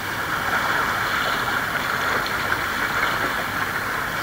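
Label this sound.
waves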